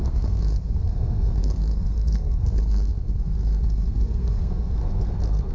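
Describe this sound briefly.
Wind rushing over a GoPro's microphone while cycling: a loud, steady low rumble with faint hiss and scattered light clicks above it.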